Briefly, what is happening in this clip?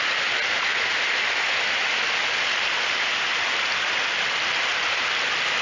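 Running water rushing steadily.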